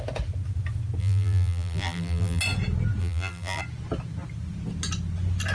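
Scattered sharp clicks and light metal clinks as the washer clutch assembly and gear case are handled and worked on at the bench, over a low steady hum.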